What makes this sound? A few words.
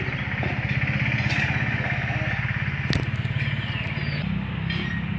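engine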